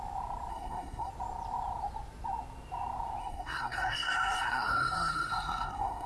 Lupane, Zimbabwe - morning sounds at CoCont...
...we are at CoCont (Cont's place) somewhere in the Lupane bushland... the road between Bulawayo and Vic Falls is near by and a passing car or bus is heard occasionally... Sunday morning...
Matabeleland North, Zimbabwe, 14 October 2018